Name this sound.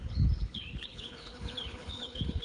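birds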